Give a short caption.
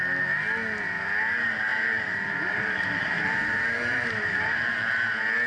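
Snowmobile engine revving up and down under load in deep powder.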